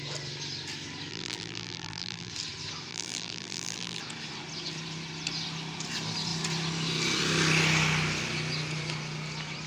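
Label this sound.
vehicle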